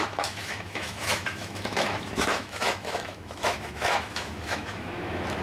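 Clear plastic blister packaging being pulled open and handled by hand, crackling and snapping irregularly.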